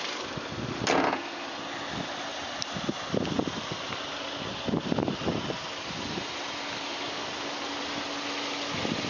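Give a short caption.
Kia Cerato's 2.0-litre DOHC 16-valve four-cylinder engine idling steadily, with a few short irregular bumps over it.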